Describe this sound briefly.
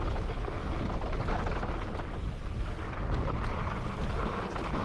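Mountain bike ridden fast down a dirt and gravel singletrack: steady wind rumble on the microphone over tyre noise on the loose trail, with frequent knocks and rattles as the bike goes over bumps.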